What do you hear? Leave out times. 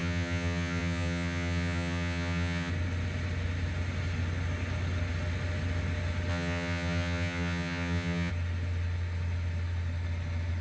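Mercedes-Benz OM936LA inline-six diesel of an articulated O500UA bus running steadily under way, a constant low drone heard from inside the cabin through the open rear engine hatch.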